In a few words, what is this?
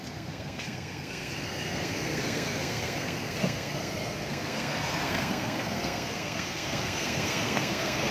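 ocean waves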